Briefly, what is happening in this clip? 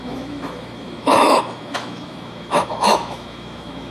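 A young girl making short, breathy pretend-eating mouth noises, about six quick puffs and smacks, as she holds a toy hot dog to her mouth.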